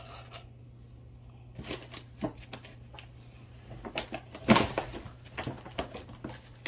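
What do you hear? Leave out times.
Plastic bag crinkling and rustling as a mass of costume jewelry is handled.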